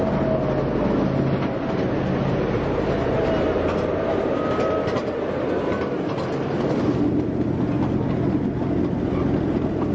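Miniature ride-on train running steadily along its narrow-gauge track, the cars' wheels rumbling and clicking over the rail joints.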